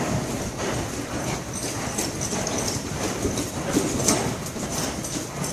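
Hoofbeats of a sorrel colt cantering on deep sand footing, a continuous run of repeated thuds.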